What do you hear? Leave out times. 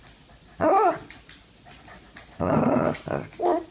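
Boston terrier vocalizing to demand a game of fetch.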